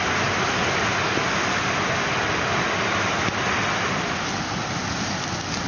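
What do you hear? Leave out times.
Whole chicken and orange wedges sizzling on a hot grill grate over an open wood fire.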